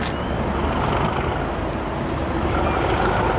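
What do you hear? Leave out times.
Class 37 diesel locomotive 37425, its English Electric V12 engine working hard with loud thrash as it runs past light engine.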